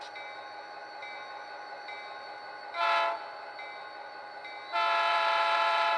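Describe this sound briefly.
HO-scale Athearn Genesis GP39X model diesel's onboard sound decoder sounding its multi-chime air horn.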